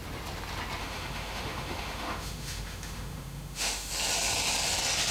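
Aerosol foam can spraying foam into a vase of water: a steady hiss that starts suddenly about three and a half seconds in.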